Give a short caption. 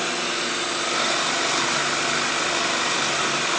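A shop vac and a drill press running together: a steady machine whine with several held tones over a rushing noise.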